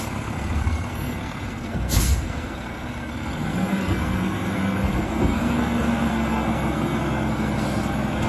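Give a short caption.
Mack LR front-load garbage truck revving its engine to drive the hydraulics as the forks raise a dumpster over the cab and empty it, with several loud metal bangs as the can is dumped and knocked.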